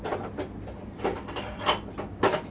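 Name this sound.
cardboard box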